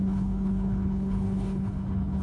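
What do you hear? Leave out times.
Passenger train running, heard from inside the carriage: a steady low drone over a constant rumble.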